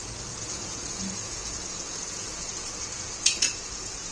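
Onion masala with ginger-garlic paste frying in a kadai: a steady sizzle, with two sharp knocks of the wooden spatula against the pan about three and a half seconds in.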